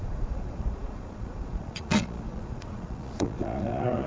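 Recurve bow shot: a faint click, then the string's sharp snap as the arrow is released about two seconds in, and just over a second later a short, sharp crack as the arrow strikes the target.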